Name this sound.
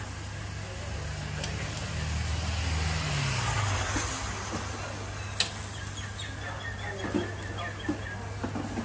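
vehicle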